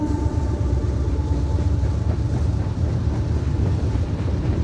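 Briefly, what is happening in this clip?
Freight train passing close by.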